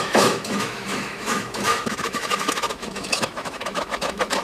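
Spoon rubbing thick walnut sauce through a metal mesh sieve: many short scraping strokes against the wire in quick succession, thickest in the second half.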